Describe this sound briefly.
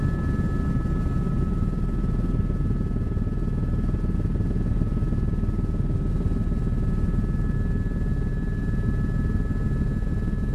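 Helicopter in flight heard from inside the cabin: a steady, dense rotor and engine rumble with a thin high whine held above it.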